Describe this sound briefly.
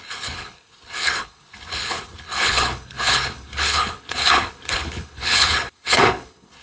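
DOKU AA-1.3B air hammer's body being screwed by hand onto its threaded steel barrel.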